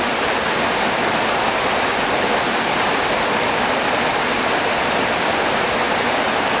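Steady rush of water tumbling down a rocky creek, an even hiss that does not change.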